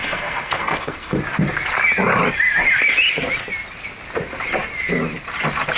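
Dogs play-fighting: a springer spaniel puppy squeaks and yips while a larger dog makes short low growls, with scattered rustling clicks. The squeaky sounds are thickest about two to three seconds in.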